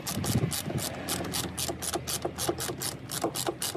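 Small socket ratchet clicking rapidly and evenly, about seven clicks a second, as it is worked back and forth to tighten a hose clamp screw on the coolant expansion tank hose.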